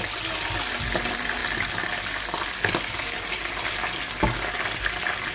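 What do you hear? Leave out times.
Chicken pieces sizzling in a stone-coated frying pan while being stirred and turned with a wooden spoon and a wooden spatula, with frequent small knocks and scrapes of the wood against the pan.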